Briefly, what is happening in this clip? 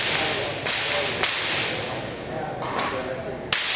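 Thrown weapons striking a wooden target: several sharp hits at uneven intervals over a steady hiss.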